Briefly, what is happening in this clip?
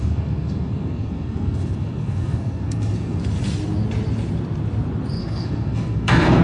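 Crickets chirping faintly in short triple pulses over a low steady background.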